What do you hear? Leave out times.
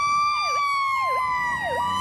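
E-One fire engine's siren cycling in a fast, repeating yelp.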